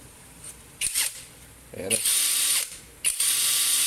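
Topshak cordless impact driver triggered without a load, with a short blip about a second in, then two runs of about a second each. The motor and gearing whirr with a steady high whine.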